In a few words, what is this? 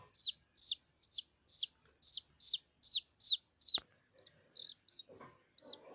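chick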